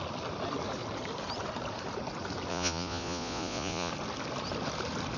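Stream water running steadily over rocks, with a single sharp click about two and a half seconds in. The sound changes abruptly just before the end.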